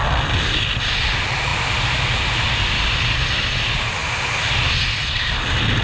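Wind rushing over the camera microphone in skydiving freefall, a steady heavy rumble with hiss. About five and a half seconds in there is one sharp thump, after which the wind noise is a little quieter.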